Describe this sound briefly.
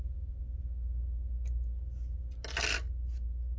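Small plastic and circuit-board parts being handled and pressed together on a bench: scattered faint clicks.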